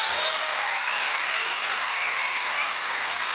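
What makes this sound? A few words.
audience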